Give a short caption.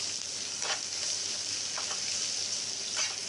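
Sliced sausages, onion and green pepper sizzling in oil in a nonstick frying pan, a steady high hiss.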